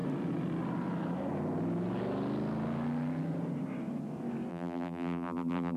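NASCAR Winston Cup stock cars' V8 engines running flat out in a pack. Several engine tones overlap and slide up and down in pitch as the cars pass.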